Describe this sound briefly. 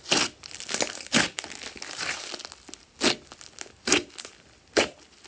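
Hands squeezing, stretching and folding a large glossy slime: irregular sticky squelches and crackles with many sharp clicking pops, broken by a few short quiet pauses.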